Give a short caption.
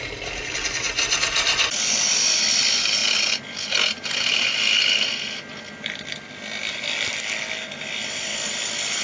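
Bowl gouge cutting the inside of a spinning maple bowl on a Powermatic wood lathe: a steady high hissing scrape of shavings coming off.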